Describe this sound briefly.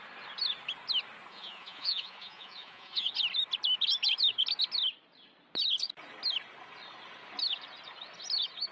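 Yellow white-eye (kecial kuning) calling: a string of short, high, downward-slurred chips with several quick chattering runs, over a steady hiss of running water.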